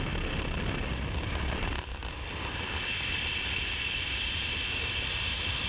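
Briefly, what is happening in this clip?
Loud, steady wind rush on the microphone of a skydiver's camera.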